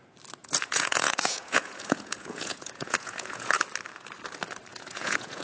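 Tape being ripped and peeled off a motorcycle battery and crumpled, a run of irregular crackling rips and rustles.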